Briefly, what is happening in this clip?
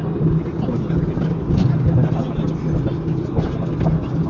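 Cabin noise inside a moving city bus: a steady engine hum with road rumble.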